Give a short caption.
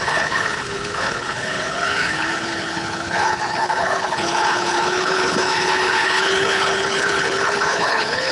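Radio-controlled ZIL-130 scale truck running on a dirt trail, its motor sound rising and falling in pitch with the throttle.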